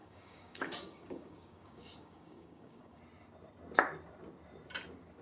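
A few separate metallic clinks and taps of hand tools on metal, the sharpest about three and a half seconds in, as spark plugs are being pulled from a Harley-Davidson Milwaukee-Eight engine.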